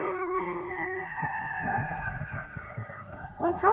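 A voice singing a long, drawn-out fanfare note at the end of a "ta-da", held for about three seconds and slowly falling in pitch. A shorter sliding vocal sound follows near the end.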